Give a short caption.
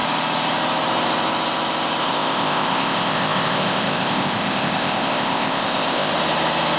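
Mercedes-Benz OM471 inline-six diesel engine on a power unit, running steadily.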